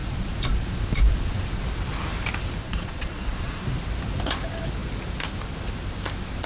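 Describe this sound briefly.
Scattered sharp clicks and taps from plastic makeup packaging being handled over glass dishes: caps pulled off and clicked, tubes knocking the glass.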